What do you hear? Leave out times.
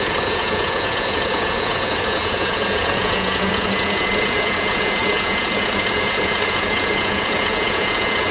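KitchenAid ProLine stand mixer running with its wire whip beating egg whites into meringue foam: a steady whir with a thin motor whine.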